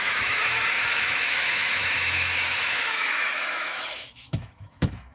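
Power drill with a sanding disc running and sanding wood, then the trigger is released and the motor winds down about three and a half seconds in. It is followed by two sharp knocks as the drill is put down on the bench.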